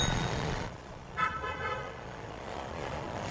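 Background street noise with a vehicle horn sounding briefly and faintly, about one and a half seconds in.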